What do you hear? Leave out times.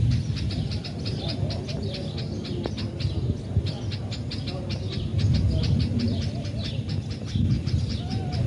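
Outdoor birdsong: low, wavering cooing or hooting calls repeat through a steady, rapid high-pitched chirring, over a low rumble.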